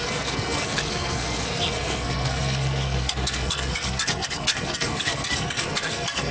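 Metal spatula scraping and clicking on a flat tawa griddle as vegetables and masala are mashed, with the clicks coming more often in the second half. Under it runs a steady low rumble that swells two to three seconds in.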